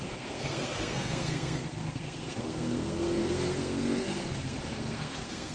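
Small electric gear motor of a nozzle-oscillating sprayer rig running and driving the crank linkage that swings the spray-nozzle arms back and forth. Its hum is steady, and its pitch wavers and rises for a while in the middle.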